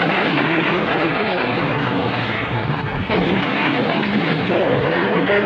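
Naval gun bombardment: a loud, continuous roar of ships' guns firing and shells bursting, with no single shot standing out. There is a slight dip in level about three seconds in.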